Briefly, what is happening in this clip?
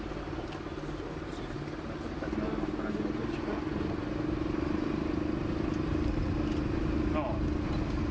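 Bus engine heard from inside the cabin, running under load as the bus drives through a river ford.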